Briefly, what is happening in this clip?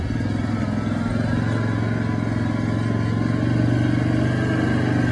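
ATV engine running steadily as the four-wheeler rides toward the listener, growing gradually louder as it approaches.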